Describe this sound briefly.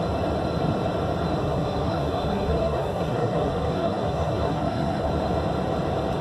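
Several BPRR diesel-electric locomotives rolling slowly, their engines giving a steady low rumble.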